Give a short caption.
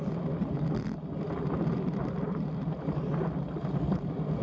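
Wind buffeting the microphone of a Shimano sport camera mounted on a moving road bike: a continuous loud rumble that surges and dips unevenly.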